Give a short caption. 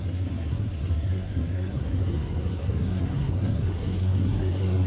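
GEK-class diesel-electric locomotive hauling a passenger train.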